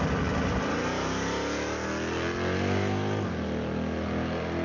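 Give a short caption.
Naturally aspirated 385 small-block Chevrolet V8 in a Fox-body Mustang launching at wide-open throttle on a drag strip. It is loud from a sudden start, and its engine note slides down in pitch as it passes and pulls away down the track.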